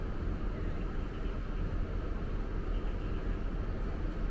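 Steady low rumble of a river shuttle boat's engine under way, mixed with rushing water and wind, heard from inside the boat's open-sided cabin.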